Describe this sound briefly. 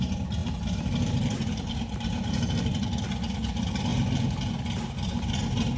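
A vehicle's engine running steadily with a constant low rumble.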